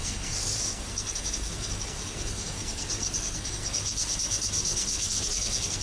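Felt-tip marker scratching across paper as it colors in back-and-forth strokes. In the second half it becomes a fast, even rasp of several strokes a second.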